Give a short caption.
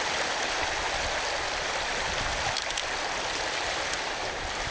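Steady rush of a flowing stream.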